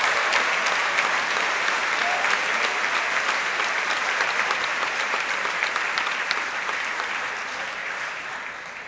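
Large audience applauding in an auditorium, a dense steady clapping that fades away near the end.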